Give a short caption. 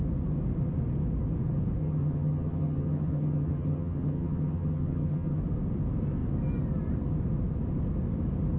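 Steady cabin noise inside an Airbus A320-232, its IAE V2500 engines and the airflow giving a constant low rumble with a faint even hum.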